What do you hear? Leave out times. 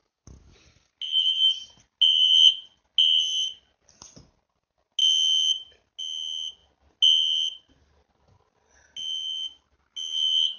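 Fire alarm sounding the temporal-three evacuation pattern.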